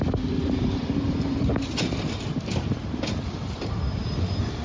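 Street sounds at a level crossing as it reopens: sharp knocks and footsteps, a steady hum that stops about one and a half seconds in, and road traffic.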